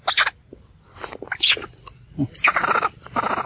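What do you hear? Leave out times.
Young macaques giving a run of short, high-pitched squeals and screeches.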